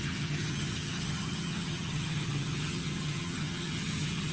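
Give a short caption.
Engine of a tracked rice-hauling carrier running steadily while carrying a full load of rice sacks, an even, unbroken drone.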